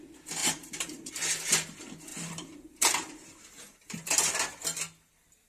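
Stainless steel spoon scraping and clinking against steel cookware: two spells of scraping with a sharp clink between them.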